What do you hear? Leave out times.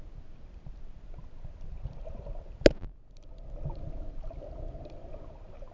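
Muffled underwater sound.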